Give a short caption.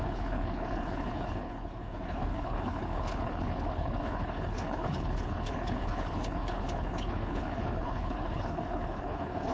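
A John Deere tractor engine running steadily while it drives.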